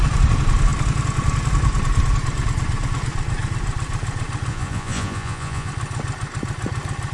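Indian Challenger's V-twin motorcycle engine running at low speed with a deep, even low pulsing, growing gradually quieter as the bike slows and eases off toward idle.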